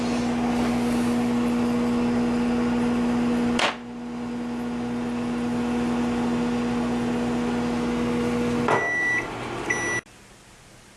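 Microwave oven running with a steady low hum, broken twice by sharp clicks, then two short high beeps about nine seconds in.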